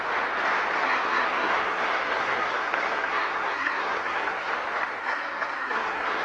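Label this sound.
applause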